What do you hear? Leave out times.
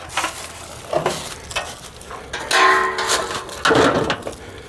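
Metal clanks, knocks and rattles from a package heat pump's sheet-metal access panels and fasteners being handled.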